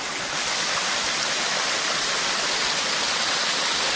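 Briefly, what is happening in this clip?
Small spring-fed waterfall: water splashing steadily from a mossy rock face into a shallow pool.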